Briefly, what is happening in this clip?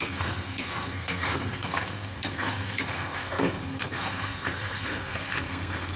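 Metal spatula stirring and scraping chicken in thick masala gravy in a wide metal pan.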